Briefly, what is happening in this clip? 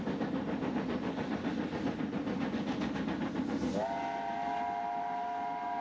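Double-headed New Zealand Railways steam locomotives Ja 1275 and Jb 1236 working hard up a grade, with fast, even exhaust beats.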